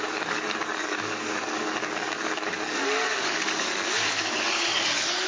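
Race car running: a loud, even rushing noise with no clear engine note, with a few short rising-and-falling tones in the middle.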